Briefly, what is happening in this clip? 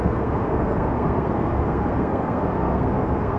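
Steady cabin noise inside a Canadair CRJ200 regional jet in flight: the even rush of airflow and its two rear-mounted GE CF34 turbofans, with a faint steady hum underneath.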